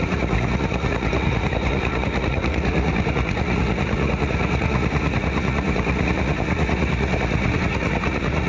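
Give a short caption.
Small fishing boat's engine running steadily with a fast, even pulse while the seine is hauled.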